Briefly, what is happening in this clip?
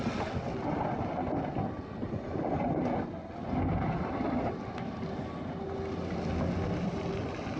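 Liebherr R 966 crawler excavator working: its diesel engine runs steadily under load while the bucket digs and scrapes through rocky soil. Stones and the steel bucket knock now and then.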